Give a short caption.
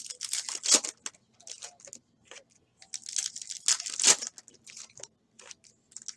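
Foil trading-card pack wrappers (2017-18 Panini Prizm retail packs) being torn open one after another.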